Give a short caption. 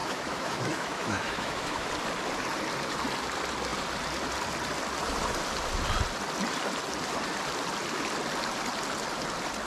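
Fast mountain river rushing steadily over rocks and riffles.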